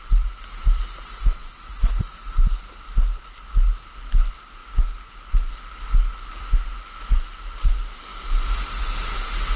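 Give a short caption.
Wind and shallow surf on a handheld or board-mounted action camera's microphone.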